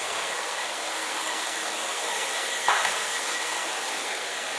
vacuum cleaner, loft - vacuum cleaner, loft, cologne, volksgartenstr.10
vacuum cleaner, indoor recording, 1998. - project: "hasenbrot - a private sound diary"